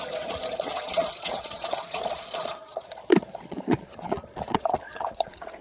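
Water pouring into a dog's bowl for about three seconds. Then comes a run of irregular clicks and knocks as the dog eats from its bowl.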